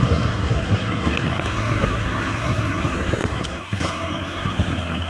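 Tractor engine running steadily as it pulls a tillage implement across a field, with a few sharp clicks, the loudest about three seconds in.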